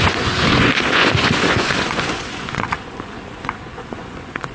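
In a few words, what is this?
skis in snow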